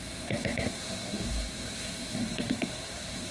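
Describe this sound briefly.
Short, sharp clicks in quick pairs and threes, four groups in all, from an input device being clicked or tapped while a slide is marked up with a pen tool, over faint room tone.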